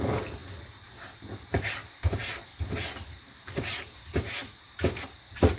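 Kitchen knife slicing through konnyaku and knocking on a plastic cutting board: about eight separate knocks, coming closer together near the end.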